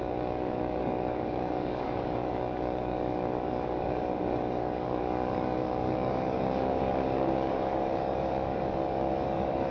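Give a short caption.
SSR 125cc pit bike's single-cylinder four-stroke engine running steadily under way, holding an even note.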